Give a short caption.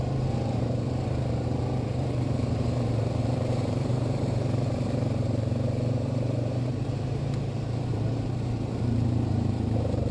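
Single-cylinder ATV engine running steadily while riding along a dirt trail.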